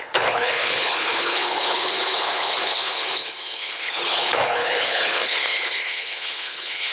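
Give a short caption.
Kobalt sliding miter saw cutting PVC pipe: several cuts in a row, the motor's pitch rising as it spins up and falling as it winds down, with the blade rasping through the plastic in between.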